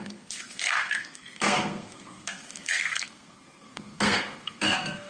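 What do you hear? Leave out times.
Eggs cracked one after another against a glass bowl: a series of sharp taps and cracks of shell on glass.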